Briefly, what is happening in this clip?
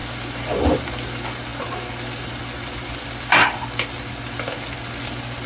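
Kitchen cookware handling: a few soft knocks and clatters.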